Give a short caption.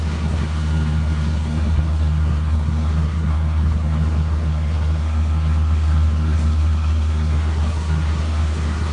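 1969 Chevrolet Camaro SS's 396 big-block V8 idling steadily.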